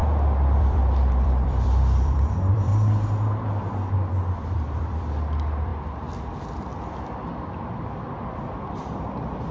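Low rumble of a heavy road vehicle's engine, rising in pitch about two and a half seconds in and fading away after about six seconds, over steady background noise.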